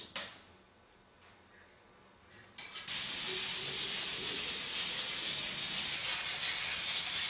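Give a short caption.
Scattered knocks and clatter of kitchen work.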